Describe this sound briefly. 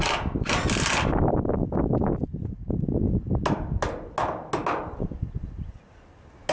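Hammer blows on the bent sheet-steel corner panel of a portable office container, knocking the dent back to close a gap in the wall. The strikes come in quick runs of several.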